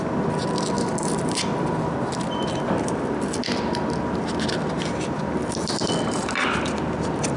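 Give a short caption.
Masking tape being picked and peeled off a small red-painted pipe-wrench part by hand: faint crinkling with scattered sharp ticks.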